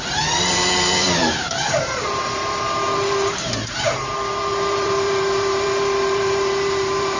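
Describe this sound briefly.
Electric hydraulic pump motor of a battery-powered Prime Mover SC30 forklift whining steadily as it raises the mast.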